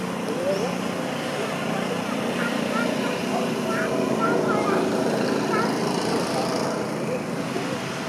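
Indistinct background voices with outdoor ambience, joined by a few faint short high chirps in the middle.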